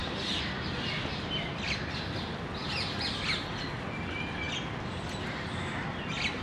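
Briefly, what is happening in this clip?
Birds chirping and calling: many short, high calls scattered throughout, over steady outdoor background noise.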